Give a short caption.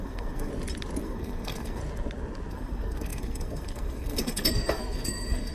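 Bicycle rolling over a concrete lane: low rumble of tyres and wind on the microphone, with scattered rattles and clicks from the bike.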